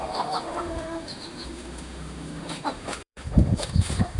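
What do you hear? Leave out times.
Chickens clucking while they peck at rice.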